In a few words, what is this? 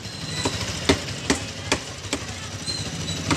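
fish chopping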